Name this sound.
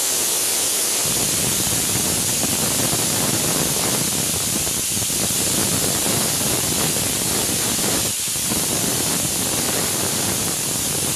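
steam cleaner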